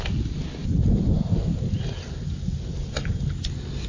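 Footsteps pushing through thick weeds on a pond bank, with rustling and a low uneven rumble, and a few light clicks late on.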